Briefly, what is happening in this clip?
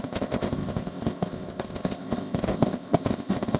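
Aerial firework shells bursting in a dense, almost unbroken barrage of bangs and crackle from a professional display.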